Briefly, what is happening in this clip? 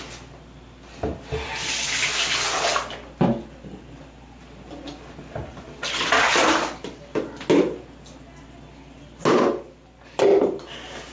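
Bathroom sink faucet running steadily into a plastic cup.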